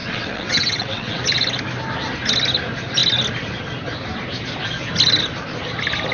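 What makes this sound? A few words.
bird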